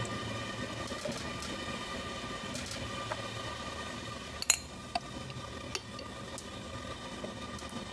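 A metal spoon spreading and scraping tomato sauce over pizza dough on a metal pizza pan, with a few sharp clinks of the spoon, the loudest about four and a half seconds in. A steady faint hum runs underneath.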